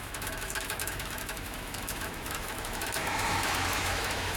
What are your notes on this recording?
Snow is melting. Water dripping from the gutter pipe. Few cars passing by through empty street.